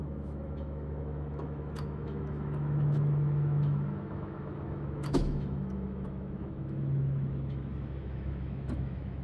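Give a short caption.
12 HP Witte single-cylinder hit-and-miss engine turning over on its flywheels after being spun by hand.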